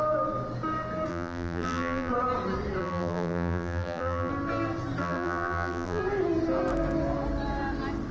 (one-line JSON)
{"title": "Broad Street, Reading, UK - Christmas on Broad Street Soundwalk (West to East)", "date": "2021-12-18 14:40:00", "description": "A short soundwalk from the pedestrianised section of Broad Street in Reading from west to east, passing the Salvation Army band, buskers, small PAs on pop-up stalls and RASPO steel pan orchestra. Binaural recording using Soundman OKM Classics and windscreen 'ear-muffs' with a Tascam DR-05 portable recorder.", "latitude": "51.46", "longitude": "-0.97", "altitude": "47", "timezone": "Europe/London"}